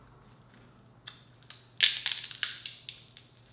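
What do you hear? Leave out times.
King crab leg shell being cut with kitchen scissors and cracked apart by hand.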